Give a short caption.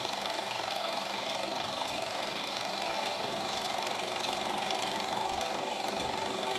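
EIKI Slim Line 16 mm film projector running: a steady, fast mechanical clatter from the film advance over an even motor whir.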